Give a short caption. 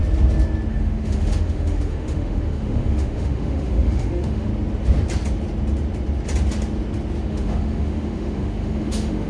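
Inside the cabin of a Scania N280UD biogas bus: the engine and drivetrain drone as it pulls along.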